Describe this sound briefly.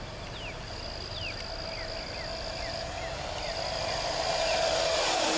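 Electric RC ParkZone F4U-1A Corsair making a low fast pass.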